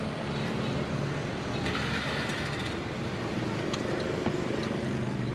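Steady street traffic noise, with motorbike engines running close by, and a few light clicks.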